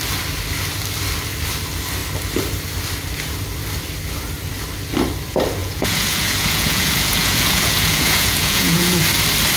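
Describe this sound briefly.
Corn kernels and dried shrimp sizzling in a nonstick pan as a wooden spatula stirs and scrapes them, with short scraping strokes throughout.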